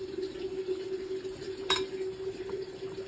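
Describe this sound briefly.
Sliced onions and green chillies starting to fry in oil in a pan, a steady sizzling hiss over a steady hum.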